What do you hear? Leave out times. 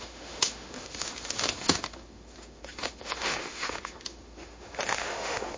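Intermittent rustling and crinkling of cardboard and paper packaging being handled, with scattered light clicks and knocks.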